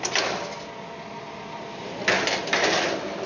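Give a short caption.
Steel oven loader sliding into a bread oven's deck and its canvas belt being drawn back out.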